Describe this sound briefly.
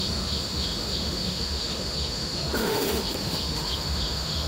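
Insects chirring steadily in a high-pitched, evenly pulsing drone.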